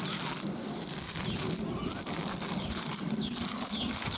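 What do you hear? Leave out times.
Soft squishing of a coarse lentil-and-dill vada dough being mixed by hand in a steel bowl, over a quiet outdoor background with a few faint bird calls.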